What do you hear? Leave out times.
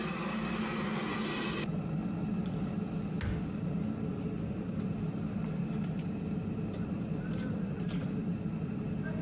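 Clinks and taps of plastic supplement tubs, a bottle and a drinking glass on a kitchen counter, over the steady low rumble of an electric kettle heating water.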